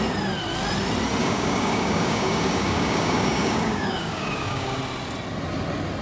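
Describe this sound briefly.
Peterbilt garbage truck with an Amrep automated side-loader body running and driving between stops, its diesel engine and hydraulics whining up and down as it revs, with air brakes hissing.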